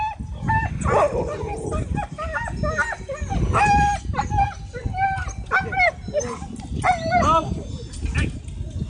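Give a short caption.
Dogs barking and yipping over and over in short, pitched calls.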